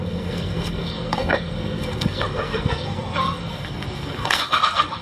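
A cleaver chopping into the husk of a palm fruit, two sharp strikes: one about one and a half seconds in and a louder one near the end. Chickens clucking in the background.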